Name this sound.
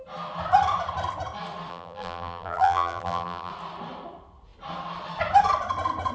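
turkey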